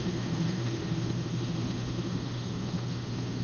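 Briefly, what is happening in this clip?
Steaks sizzling on the hot grate of a Philips Smoke-less Indoor Grill: a steady hiss with a few light crackles as grease splatters and drips.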